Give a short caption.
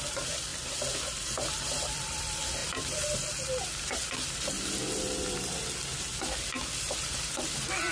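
Chopped onions sizzling in hot oil in a pot as they are stirred, with a steady hiss and sharp clicks of the utensil knocking against the pot.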